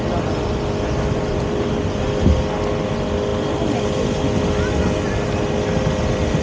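Outdoor street ambience: a steady mechanical hum holding two constant tones over a low rumbling haze, with faint distant voices and one sharp thump about two seconds in.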